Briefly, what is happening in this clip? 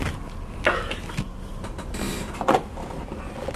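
Handling noise from a cardboard and clear-plastic action figure window box: scattered light clicks, taps and plastic crackles as it is gripped and turned.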